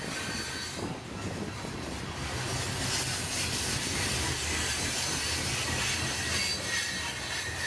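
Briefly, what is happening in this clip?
CSX coal train's hopper cars rolling past: steel wheels rumble and clatter over the rail joints, with a high-pitched wheel squeal coming and going over the top.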